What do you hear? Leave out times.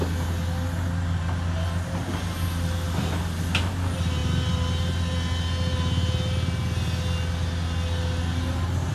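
Diesel engine of a Sunward SWE210ELR long-reach excavator running steadily while it digs in mud.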